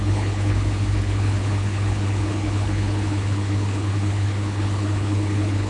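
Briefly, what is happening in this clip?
Steady low hum with an even hiss over it: constant background noise, with no drawing or other events standing out.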